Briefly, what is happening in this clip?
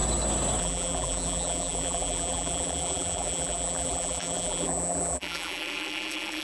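Metal lathe running at a slow spindle speed while a boring bar cuts a bore in an aluminium plate clamped to the faceplate, giving a steady mechanical running sound.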